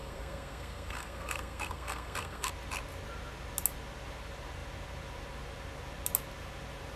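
A quick run of light clicks like computer keyboard keystrokes, then two sharp double clicks a couple of seconds apart, like a computer mouse, over a faint steady hum.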